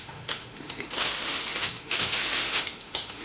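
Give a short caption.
Plastic snack wrapper crinkling in several short bursts as a Moon Pie sandwich is handled and set down on it.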